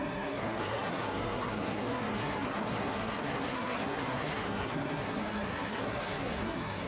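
Shallow river water running over a stony bed: a steady rushing hiss.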